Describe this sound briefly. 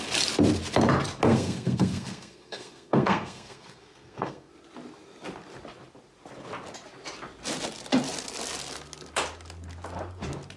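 Scattered knocks and thuds with some crinkling as objects and debris are handled and moved about.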